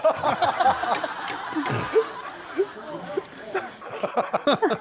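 Men laughing and chuckling in choppy bursts, heaviest in the first second and again near the end.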